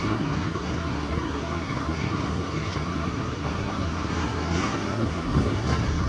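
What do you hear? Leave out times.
R46 subway train running on the Rockaway Park Shuttle line, heard from aboard.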